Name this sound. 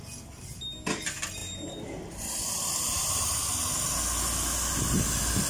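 steam wand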